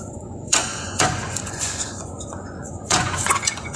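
Metal pry tool being tapped to knock a Proton Wira's driveshaft out of the gearbox: three sharp metallic strikes, the first about a second in and the next half a second later, the third near the end followed by a few lighter taps.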